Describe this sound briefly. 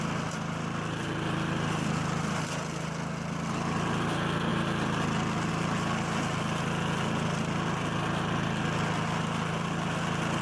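Yard King twin-blade push mower with a four-stroke Honda-copy engine running at a steady speed while it mows grass.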